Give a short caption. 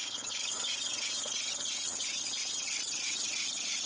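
Crash-damaged 1988 Toyota Camry's 3S-FE four-cylinder engine running just after a jump start.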